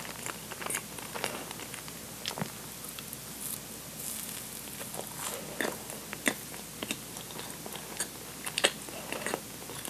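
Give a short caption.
Close-miked chewing of a soft Twinkie sponge cake with cream filling.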